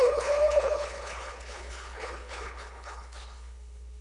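A wavering voice-like tone and light taps echoing in a large hall, fading out about a second in to a steady low hum.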